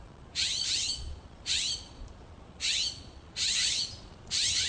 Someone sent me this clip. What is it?
Soundscapes > Nature
Bluebirds & amp; evening breeze , this is a sound that jays make while protecting their nest, most likely our cat Ru is somewhere near .